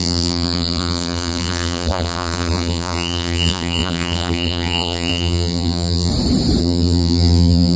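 Outdoor insect chorus: a steady, high, continuous buzz, with a quick run of about eight short falling chirps partway through.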